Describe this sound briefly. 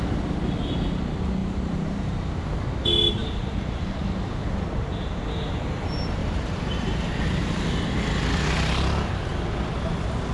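Road traffic: a steady low rumble of engines and tyres.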